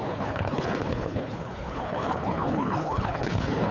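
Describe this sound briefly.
Fireworks display: aerial shells bursting in a rapid, continuous barrage of bangs and crackles, with many whistling shells whose gliding whistles overlap throughout.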